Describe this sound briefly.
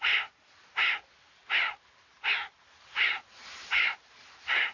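Kapalbhati pranayama breathing.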